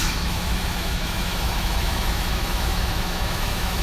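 Steady hiss of air over a low hum from a Philips V60 non-invasive ventilator running in BiPAP (S/T) mode, its blower keeping up a continuous flow that leaks out of the unsealed circuit at about 53 litres a minute.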